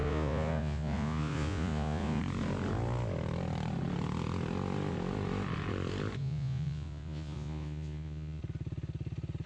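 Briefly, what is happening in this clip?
Quad ATV engines revving hard under load, pitch rising and falling again and again as the throttle is worked.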